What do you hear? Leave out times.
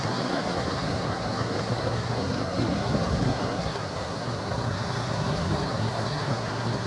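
Steady wind buffeting the camcorder microphone over a constant wash of sea noise.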